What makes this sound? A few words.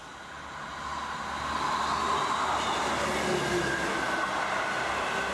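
diesel train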